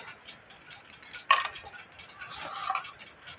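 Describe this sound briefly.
Cuckoo clock chains clinking and rattling as they are worked loose from the movement.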